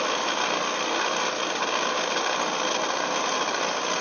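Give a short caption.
Lathe running while a twist drill bores into the spinning metal workpiece, a steady, unbroken machine whine and cutting noise as the bit throws off a long curled chip.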